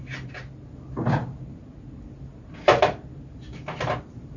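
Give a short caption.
Short, irregular knocks and clatters of hands working the energizer's wiring and plastic terminal block, five or so.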